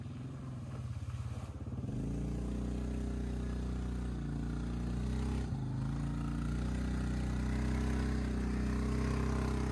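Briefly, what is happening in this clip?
ATV engine running as the four-wheeler ploughs through a muddy puddle, with water splashing.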